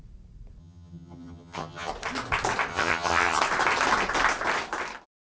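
Audience applause that starts about two seconds in, then cuts off suddenly to silence near the end.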